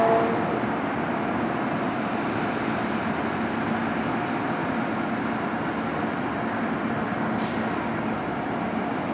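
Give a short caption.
Steady vehicle traffic noise.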